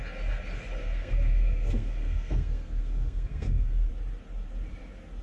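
An uneven low rumble, with three sharp knocks about two, two and a half and almost four seconds in as a man gets up and steps on a wooden porch deck.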